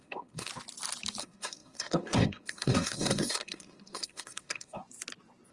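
Clear plastic zip-top bag crinkling and rustling as it is handled and pinched open, in irregular bursts.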